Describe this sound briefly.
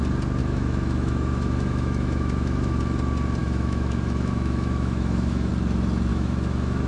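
Argo amphibious all-terrain vehicle's engine running as it drives.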